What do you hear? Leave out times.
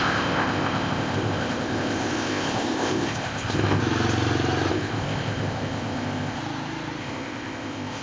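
Street traffic.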